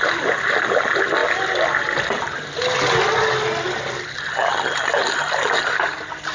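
Kitchen tap running onto a stone mortar as it is rinsed and scrubbed by hand, water splashing over the stone into a steel sink.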